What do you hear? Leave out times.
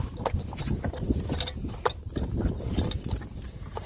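Hands rubbing salt and chili seasoning into whole raw fish in an aluminium pot: wet squelching and rubbing, with many small clicks as the fish and hands knock against the pot.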